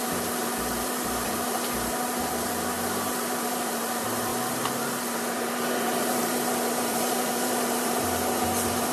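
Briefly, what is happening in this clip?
Steady whirring of a motor-driven fan, a constant hum under an even whoosh, in a kitchen while steaks cook in a frying pan.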